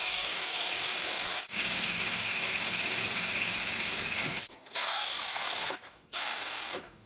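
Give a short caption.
Air-powered hand tool running on a steel roofing panel.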